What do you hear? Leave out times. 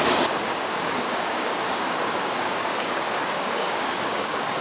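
Shallow mountain stream running over rocks and stony riffles: a steady rush of water.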